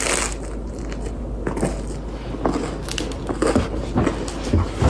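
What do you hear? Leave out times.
Biting into a piece of buttered crusty baguette.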